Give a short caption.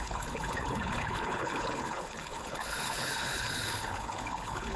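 Underwater recording from a reef dive.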